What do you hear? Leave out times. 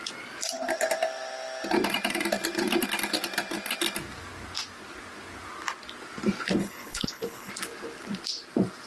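Kitchen utensils clicking, tapping and scraping against bowls and plastic containers as a matcha yogurt cream is mixed and spooned out.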